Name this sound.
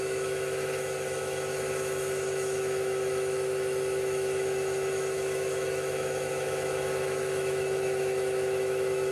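milling machine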